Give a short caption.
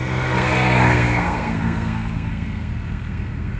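A motor vehicle's engine running steadily at a low hum.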